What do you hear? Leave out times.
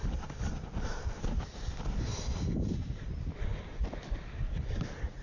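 Loud low rumble of wind and rubbing on a body-worn camera's microphone as a player runs and dribbles a football on grass, with many short knocks from footsteps and ball touches.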